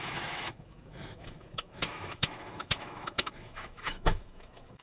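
A steady noise cuts off under a second in, followed by a scatter of sharp metallic clinks and clicks, about eight in three seconds, as copper bus bars and terminal hardware are handled on the battery cells.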